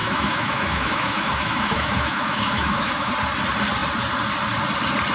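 Water running steadily from a bathroom sink tap, an even hiss.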